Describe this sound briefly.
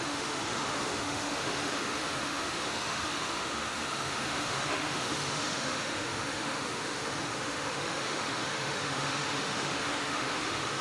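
Steady, loud industrial machinery noise in a shipyard, an unbroken mechanical hum with a low drone that comes and goes.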